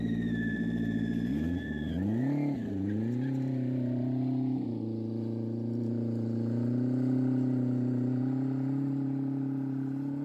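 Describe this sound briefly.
Turbocharged Yamaha Apex snowmobile (four-stroke four-cylinder) idling.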